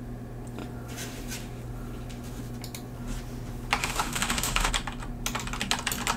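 Typing on a computer keyboard: a few scattered key clicks, then two fast runs of clicks from about three and a half seconds in, over a faint steady hum.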